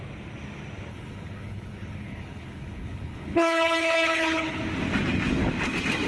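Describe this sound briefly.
Bangladesh Railway intercity passenger coaches rumbling past on the rails.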